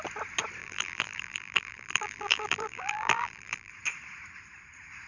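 Brown hens pecking at a phone: a quick, irregular run of sharp taps that stops about four seconds in, with soft clucks and one rising squawk about three seconds in.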